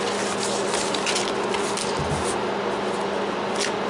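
Old paper sheets being handled and turned over, with a couple of short crisp rustles about two seconds in and again near the end, over a steady low hum.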